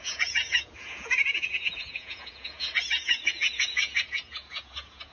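Thin plastic bag crinkling in quick, irregular crackles, with a short break about a second in.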